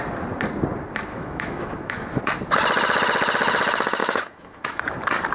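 Airsoft rifle firing: a few single shots about half a second apart, then a rapid full-auto burst of about a second and a half at roughly twenty shots a second, followed by a few more scattered pops.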